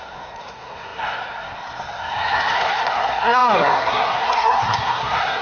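Indoor sports-hall crowd noise building up, with a short voice call in the middle. Near the end comes a single sharp knock of the sepak takraw ball being kicked for the serve.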